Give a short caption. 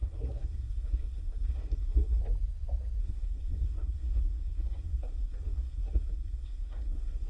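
Muffled low rumble of lake water picked up by an underwater camera, with faint scattered clicks and taps.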